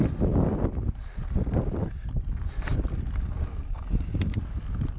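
Wind buffeting an action camera's microphone over the rumble and rattle of a mountain bike rolling down a dry gravel dirt trail. A couple of sharp clicks come about four and a half seconds in.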